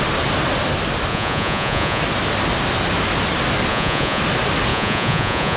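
Steady, loud rush of Kanarra Creek tumbling over the falls and running fast and shallow through a narrow sandstone slot canyon.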